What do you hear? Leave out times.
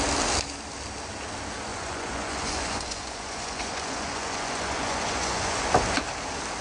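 Meat-wrapped vegetable rolls sizzling on the wire grate of a small tabletop barbecue grill, with scattered clicks and clinks of metal tongs. The sizzle jumps in level abruptly a few times.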